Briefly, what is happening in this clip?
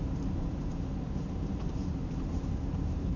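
Hummer H2's V8 and tyres at low town speed, heard from inside the cabin: a steady low rumble.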